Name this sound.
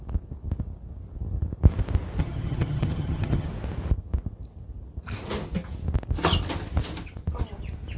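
wing flapping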